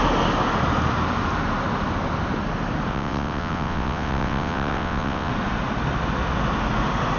leipzig lindenau, demmeringstraße, genau vor dem d21
die kreuzung vor dem d21 in der demmeringstraße um die mittagszeit. autos, straßenbahnen, radfahrer als urbane tongeber.
Leipzig, Deutschland, 1 September 2011